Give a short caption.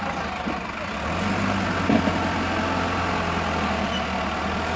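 Tractor diesel engine running steadily under heavy load, hauling a laden soil trailer uphill.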